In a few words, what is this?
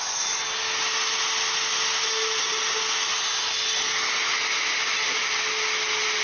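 rotary tool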